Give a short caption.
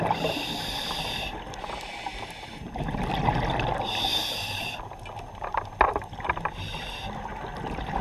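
A scuba diver's regulator breathing underwater.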